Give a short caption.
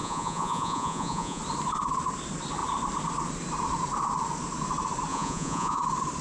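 Forest insects calling.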